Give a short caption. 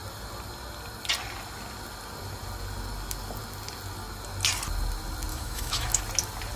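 Floured, egg-dipped pieces of calf brain going one by one into hot sunflower oil in a stainless steel frying pan, the oil sizzling and crackling around them.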